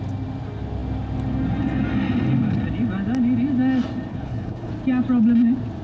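A car's steady engine and road drone heard from inside the cabin. Over it, from about two seconds in, a person's voice with a wavering pitch becomes the loudest sound.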